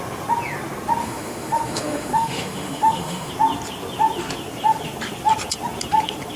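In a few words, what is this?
bird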